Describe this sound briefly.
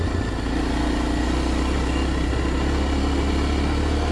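Kawasaki KLX230R's single-cylinder four-stroke engine running as the bike is ridden.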